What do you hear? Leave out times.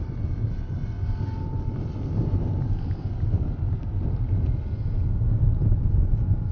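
Engine and propeller of a large radio-controlled scale model of a Dewoitine D.26 in flight, a thin steady drone. It sits under a loud, uneven low rumble.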